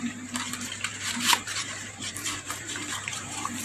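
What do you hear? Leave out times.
Scattered rustles and light knocks of small items and packaging being handled and rummaged through out of reach of the microphone.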